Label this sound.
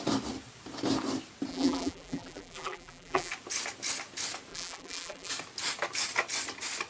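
toilet brush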